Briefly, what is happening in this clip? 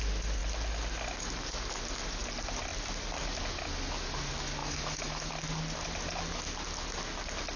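Two lop-eared rabbits chewing a cabbage leaf: a fast, continuous crunching.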